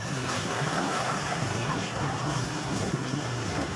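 Busy street-market ambience: a small motorcycle engine running close by, with the chatter of a crowd of voices underneath.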